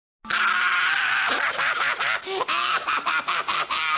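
A high, squawky, voice-like sound, thin and tinny, cutting in abruptly about half a second in and breaking into rapid choppy stutters in the second half.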